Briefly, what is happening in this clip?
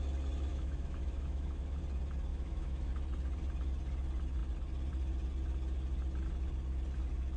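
Inside the cabin of a Dodge Raider driving under the power of its rebuilt Mitsubishi 4D55 four-cylinder turbo-diesel, with a steady low engine drone.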